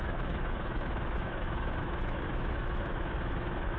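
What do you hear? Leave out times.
Massey Ferguson 420 tractor's 3.3-litre three-cylinder diesel engine running at a steady, unchanging speed.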